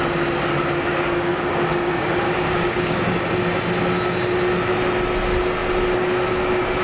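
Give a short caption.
Jet engines of a Boeing 777-200ER climbing out after takeoff.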